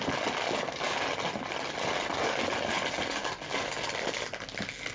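Blind-bag toy packets and small boxes rustling and crinkling as a hand rummages through a plastic bin, with many small clicks and crackles throughout.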